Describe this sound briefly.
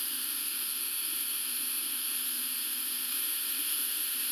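Crystal radio with a galena detector, heard through an amplifier and speaker while its coil-tap switch is turned between positions.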